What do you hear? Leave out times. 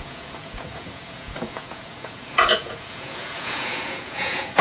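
Irregular clicks and knocks of hard statue parts being handled and fitted onto a statue's column.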